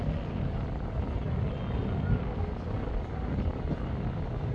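Wind buffeting the microphone as a steady, uneven low rumble, over faint outdoor background noise.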